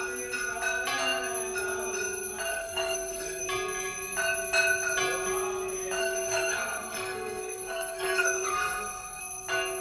Sewak Nagar, Gwalior, Madhya Pradesh, Inde - Hanuman temple
A ceremony dedicated to Hanuman.
Gwalior, Madhya Pradesh, India, 24 October